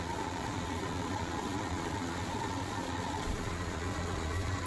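Proto-Trak L2 CNC lathe running under program on a roughing pass: a steady whir of the spinning spindle and chuck, with a faint steady tone.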